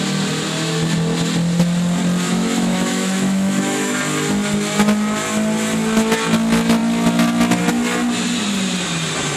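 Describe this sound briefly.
Nissan SR20DE 2.0-litre four-cylinder engine pulling at full throttle on a chassis dyno.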